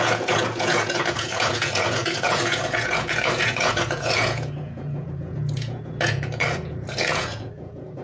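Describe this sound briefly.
A steel ladle knocks and scrapes against a clay pot while tomatoes and chopped greens stems are mashed in water.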